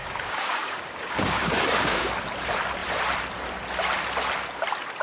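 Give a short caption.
Rushing, splashing water in surges: the sound fades.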